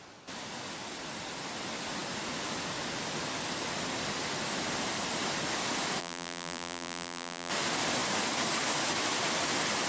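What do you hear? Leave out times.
Rushing water of a river cascading over small waterfalls, a steady hiss.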